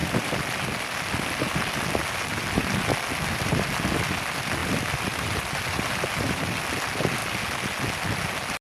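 Steady outdoor rush of rain, with irregular gusts of wind buffeting the microphone; all sound cuts off abruptly about eight and a half seconds in.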